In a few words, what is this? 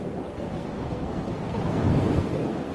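wind and waves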